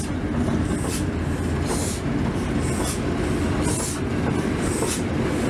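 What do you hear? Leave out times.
Diesel shunting locomotive's engine running steadily as it rolls slowly past at close range.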